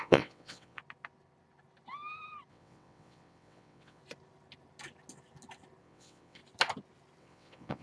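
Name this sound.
kitten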